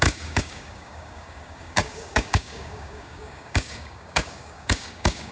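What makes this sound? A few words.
Roman candle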